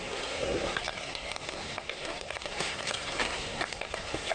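Wood campfire crackling: irregular sharp pops, several a second, over a steady hiss.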